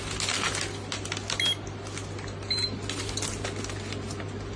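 Scattered light clicks and soft rustles of hands handling a handheld microchip scanner and a paper packet, with two very brief faint high beeps in the middle, over a steady low hum.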